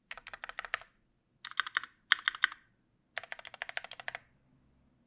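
Fast typing on a custom QXP mechanical keyboard with a brass plate, lubed Tangerine linear switches with Cherry top housings, and GMK keycaps. It comes in four quick bursts of rapid clicking keystrokes, then one lone keystroke near the end.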